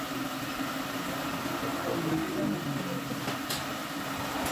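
Steady hum of tyre-shop machinery, with a wavering rise in the hum about halfway through and two sharp metallic clicks near the end.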